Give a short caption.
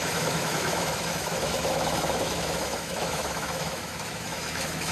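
Junkkari HJ500 tractor-driven wood chipper running off a Valtra T190 tractor's six-cylinder diesel, the engine holding a steady note under load. Several louder, harsher stretches come as logs are fed through and chipped.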